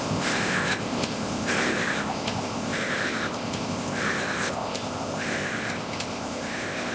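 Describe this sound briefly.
Pama Octans 126WS paper sheeter running.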